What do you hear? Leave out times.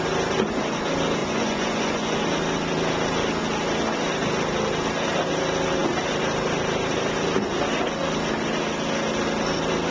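A twin-block compressed earth block press running, its motor giving a steady, unbroken drone with several held tones.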